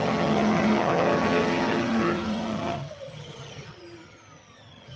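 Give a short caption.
Dyson DC50 Rollerball vacuum cleaner running with a steady motor whine and rush of air, sounding normal again now its clogged internal filter has been cleared of dog hair.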